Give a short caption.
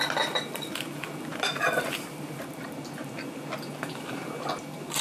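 Chopsticks clicking and scraping against a ceramic plate as food is picked up, in three short clusters.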